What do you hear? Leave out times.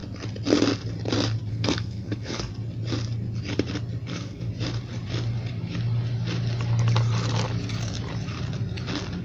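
Frosty ice chunks being bitten and crunched in the mouth: a quick run of sharp crunches that thins out.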